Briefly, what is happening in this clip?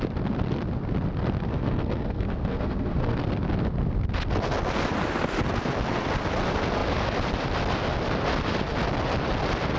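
Wind buffeting the microphone of a camera carried on a moving car, a loud steady rumble mixed with road noise.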